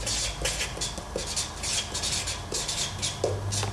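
Marker pen writing a word on a paper sheet: a quick run of short, faint strokes.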